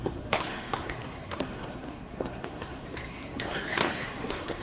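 Sports-hall ambience between badminton rallies: a low background with scattered sharp taps and clicks, the loudest about half a second in. A murmur of crowd voices rises near the end.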